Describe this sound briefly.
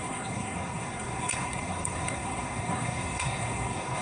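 Pliers or wire cutters working bonsai wire.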